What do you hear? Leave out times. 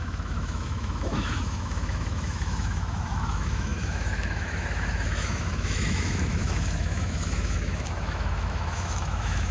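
A tractor's engine running steadily nearby, a constant low drone.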